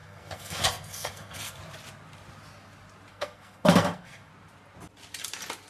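A metal roasting tin with a wire rack is drawn out of an oven with a few clanks, then set down on a glass ceramic hob with a loud clunk about three and a half seconds in. Near the end, aluminium foil crinkles as it is pulled open.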